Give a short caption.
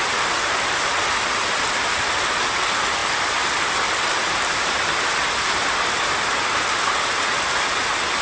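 Steady heavy monsoon rain, a continuous even hiss, mixed with the rush of a stream swollen in flood to danger level.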